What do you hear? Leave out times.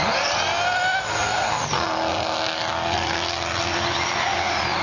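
Supercharged, alcohol-fuelled engine of an HK Holden Monaro GTS held at high revs during a burnout, the revs dipping and climbing back several times, with the rear tyres squealing throughout.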